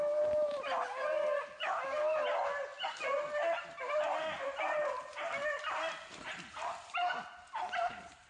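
A pack of beagles baying together, several voices overlapping without a break: hounds in full cry running a rabbit.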